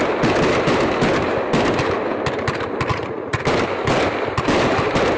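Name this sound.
fireworks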